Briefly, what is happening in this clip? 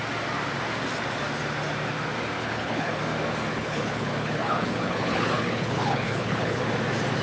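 Bugatti Veyron's quad-turbo W16 engine running at low revs as the car pulls away in slow street traffic, a steady low drone that grows louder.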